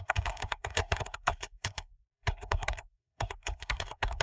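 Computer keyboard typing: rapid key clicks in three runs, separated by two brief pauses.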